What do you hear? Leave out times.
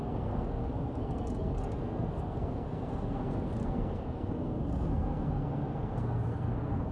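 Tyre and road noise inside a moving car on a concrete highway and an elevated ramp: a steady low rumble.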